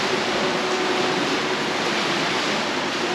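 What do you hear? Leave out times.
Steady, loud rushing noise with no breaks, with faint wavering tones beneath it.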